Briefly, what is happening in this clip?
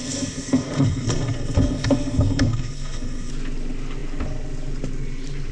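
A small boat's outboard motor running steadily.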